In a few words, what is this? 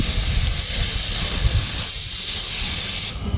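steam locomotive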